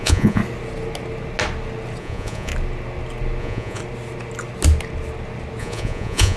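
A handful of short, sharp clicks and taps at uneven intervals, the loudest about one and a half seconds in, over a faint steady electrical hum.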